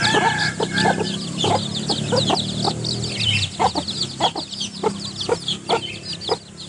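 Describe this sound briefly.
Chicks peeping rapidly and continuously while hens cluck now and then, amid frequent rustles and scrapes as the birds scratch and peck through dry leaf litter.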